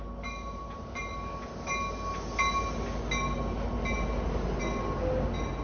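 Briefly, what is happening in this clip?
Amtrak F59PHI diesel locomotive arriving.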